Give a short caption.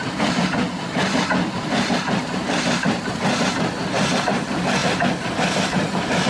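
Steam locomotive hauling a freight train, its exhaust chuffing in a steady rhythm that grows louder as it approaches and passes close by.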